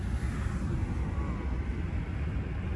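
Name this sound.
vehicle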